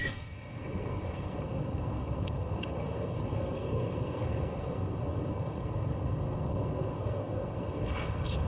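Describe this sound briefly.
Two golf drives off the tee, each a sharp crack of a driver head striking the ball.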